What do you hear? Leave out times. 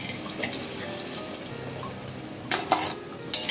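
Wooden spatula stirring taro pieces in curry in a stainless steel kadai, knocking and scraping against the pan with the liquid sloshing and sizzling.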